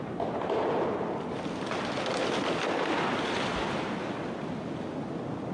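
Steady rain, with a louder, crackly surge about half a second in that builds and fades away by about three and a half seconds in.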